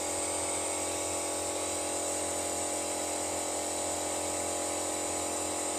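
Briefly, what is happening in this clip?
Steady mechanical whine with a constant high hiss from the compressed-air engine-flush rig feeding cleaning fluid into a Toyota Yaris engine.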